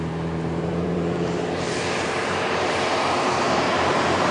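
A car approaching on a road, its engine a steady hum that grows gradually louder as it nears.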